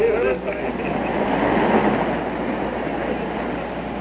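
Streetcar running along the tracks, a rumbling noise that swells to its loudest about two seconds in and then fades away.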